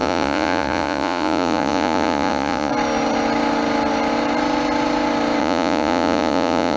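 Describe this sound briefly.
Electric motors and propellers of an Mxp230 FPV mini quadcopter, heard through its onboard GoPro, whining at several pitches at once.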